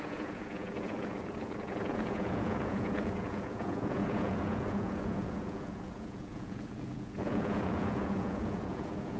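Tank engines running as the tanks advance: a heavy, continuous low rumble with a steady engine drone, getting louder about seven seconds in.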